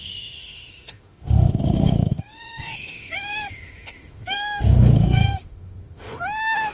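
A cat meowing over and over, about half a dozen short meows that rise and fall in pitch. Under them a sleeper snores, with two loud, low, rasping snores about three seconds apart, each after a hissing breath.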